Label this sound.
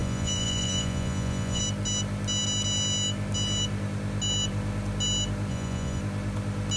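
laser machine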